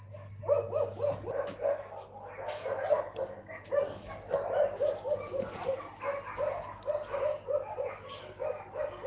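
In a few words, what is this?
dog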